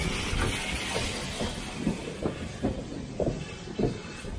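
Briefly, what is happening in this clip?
BR Standard Class 4 tank steam locomotive 80080 arriving with its train.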